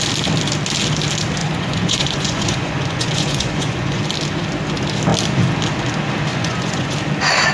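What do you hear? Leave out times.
Fork cutting through crisp baked phyllo pastry, the flaky layers crackling in a run of short, dry crackles.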